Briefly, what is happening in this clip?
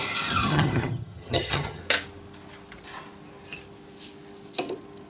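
Small metal lathe running.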